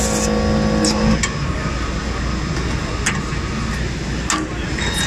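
Youngpool D-600 automatic splicing machine working through a cycle: a short hiss at the start and a steady motor hum that cuts off about one and a half seconds in, then a few sharp clicks of its clamps and actuators, the loudest about four and a half seconds in.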